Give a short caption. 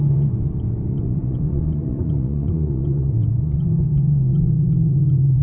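Straight-piped 6.2 L V8 exhaust of a 6th-gen Camaro SS, heard from inside the car while driving.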